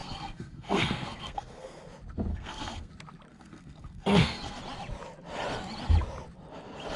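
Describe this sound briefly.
Hard, strained grunts and exhalations from an angler pumping and reeling against a heavy fish on a slow-jigging rod.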